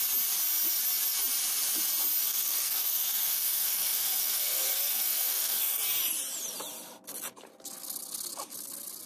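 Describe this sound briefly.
Makita electric angle grinder with a sanding pad running at high speed against a wooden knife handle, a steady high whine whose pitch wavers as it is pressed to the wood.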